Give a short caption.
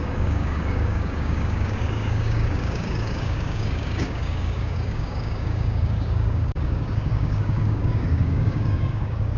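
Street traffic: motor vehicles running with a steady low rumble.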